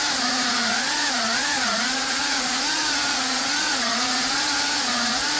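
FPV quadcopter's brushless motors and propellers whining loudly from the onboard camera, the pitch wavering up and down about twice a second as the throttle shifts.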